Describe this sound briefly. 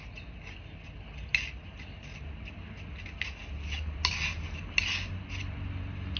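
Palette knife scraping and mixing oil paint on a palette.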